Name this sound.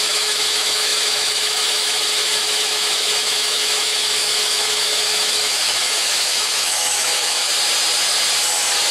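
miter saw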